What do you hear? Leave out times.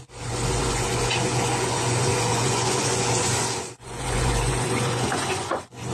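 Chicken and sauce frying and sizzling in a non-stick pan, with a few sharp clicks and scrapes of a utensil against the pan. The sizzle breaks off abruptly several times and resumes.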